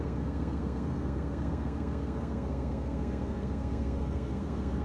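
A light single-engine propeller plane's engine and propeller drone steadily inside the cockpit as the plane floats low over the runway to land.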